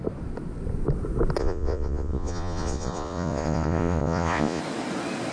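Seawater sloshing and splashing around a camera at the surface as a wave breaks, with a low rumble and many sharp crackling droplet hits. About four seconds in it gives way abruptly to a steadier, even hiss.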